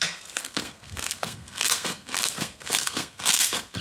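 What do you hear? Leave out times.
Hands pressing, stretching and squeezing soft slime.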